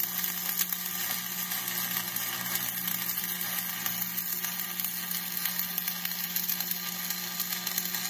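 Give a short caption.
Stick-welding arc burning a 6013 rod: a few short strikes as the arc is started.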